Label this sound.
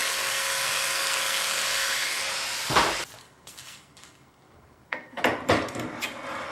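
grinder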